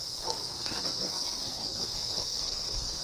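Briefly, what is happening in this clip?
A steady, high-pitched insect chorus, with faint footsteps on a paved path beneath it.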